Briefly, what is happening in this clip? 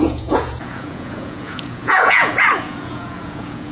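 Miniature schnauzer barking in short bursts.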